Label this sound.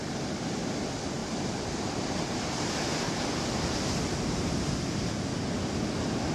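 ocean surf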